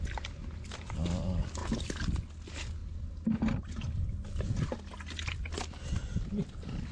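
Muddy water sloshing and splashing as a hand scoops and gropes in a small water hole, catching catfish, with irregular wet slaps and knocks; one sharp knock about three and a half seconds in.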